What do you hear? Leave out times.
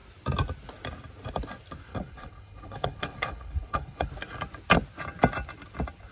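Small pocket can opener working around the rim of a steel can, a long run of quick, repeated clicking cuts.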